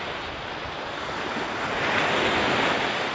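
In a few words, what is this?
ocean waves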